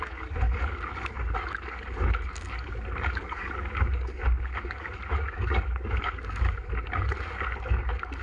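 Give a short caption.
Choppy sea water splashing and slapping against a canoe's bow in short, irregular splashes, over a steady low rumble of wind on the action camera's microphone.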